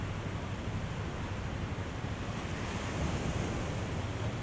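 Ocean surf breaking and washing onto a rocky black sand shore, swelling slightly about three seconds in, with wind buffeting the microphone as a steady low rumble.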